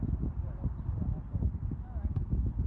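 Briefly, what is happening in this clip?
Outdoor basketball court sound.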